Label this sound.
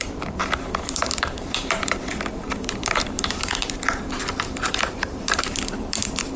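remote control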